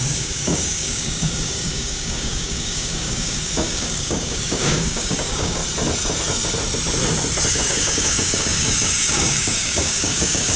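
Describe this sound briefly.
Texas State Railroad No. 30 steam locomotive working slowly under load.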